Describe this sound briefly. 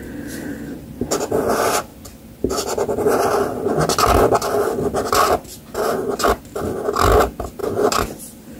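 Felt-tip marker writing cursive letters on paper: a faint scratchy rubbing in short strokes, broken by brief pauses.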